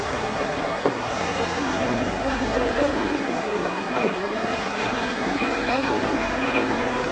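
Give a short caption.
Hidromek HMK 102S backhoe loader's diesel engine running, its pitch rising and falling as it works, while its reversing alarm beeps steadily in three separate runs.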